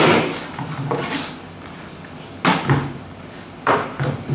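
A few knocks and clatters of things being handled on a wooden tabletop: a loud one at the start, then more about two and a half and three and a half seconds in.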